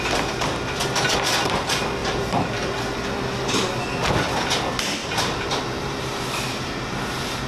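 A large mass of bread dough being pressed and patted by hand on a wooden pizza peel, giving scattered short knocks and thuds at irregular intervals. Underneath runs a steady mechanical hum of kitchen equipment.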